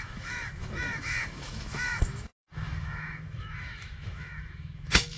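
Crows cawing over and over, with the audio cutting out for a moment about two and a half seconds in; a steady low rumble runs underneath. A single sharp crack sounds about five seconds in.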